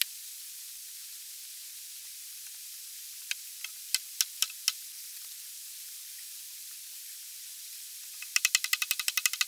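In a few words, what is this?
axe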